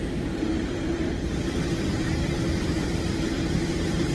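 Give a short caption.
Steady machinery noise on an airport apron: a continuous low engine rumble with a constant droning hum.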